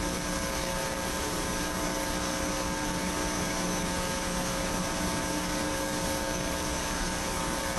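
Steady electrical hum made of many even tones over a faint hiss, unchanging throughout: the background noise of a silent archival film transfer, with no other sound.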